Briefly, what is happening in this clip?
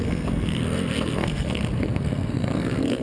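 Small-displacement 50cc youth motocross bike engines racing, their pitch rising and falling as the throttle is worked, with other bikes running close ahead.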